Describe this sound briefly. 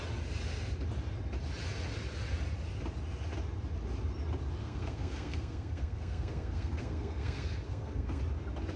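Loaded tank wagons of a freight train rolling past at close range: a steady low rumble of steel wheels on rail, with repeated clicks and clacks as the wheels cross rail joints.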